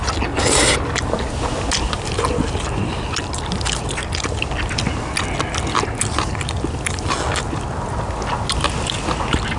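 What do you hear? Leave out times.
People eating spicy braised chicken with dried radish greens.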